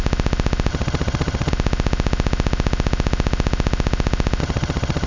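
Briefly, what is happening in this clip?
Steady, even hiss with a low hum underneath and no distinct events such as shots: a recording noise floor.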